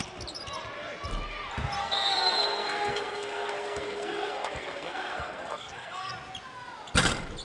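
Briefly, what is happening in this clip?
Live game sound from a basketball court: a basketball bouncing on the hardwood amid the voices of players and crowd in the gym.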